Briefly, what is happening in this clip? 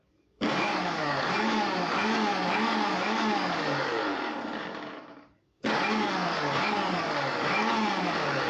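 Mixer grinder with a stainless steel jar blending liquid eggs and seasonings.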